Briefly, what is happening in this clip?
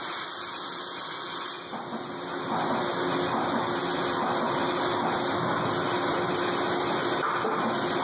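Haas CNC mill cutting a metal plate with a small end mill under flood coolant: a steady spindle hum with two held tones, the hiss and splash of the coolant jet, and irregular sharp ticks from the cut.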